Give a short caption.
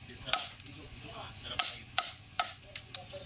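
Machete chopping through a raw chicken carcass on a plastic cutting board: a series of sharp, irregularly spaced chops, about eight of them.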